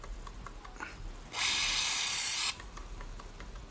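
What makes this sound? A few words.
spray can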